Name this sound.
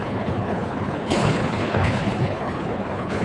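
basketball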